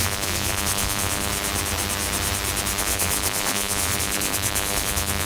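The side of a Black Widow coloured pencil rubbing back and forth across paper in quick, even shading strokes, faint.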